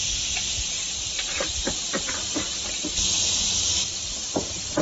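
Steady high-pitched drone of insects, cicadas, in the surrounding trees, with a few faint short clicks scattered through it, the loudest near the end.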